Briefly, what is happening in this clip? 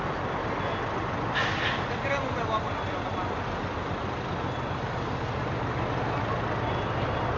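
Steady background of road vehicles running, with a low hum, a few sharp clicks and a faint gliding tone.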